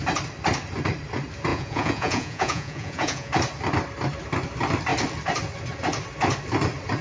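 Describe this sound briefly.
Indian Railways passenger coaches rolling past at speed: a steady rumble with rapid, repeated clacking of the wheels over rail joints.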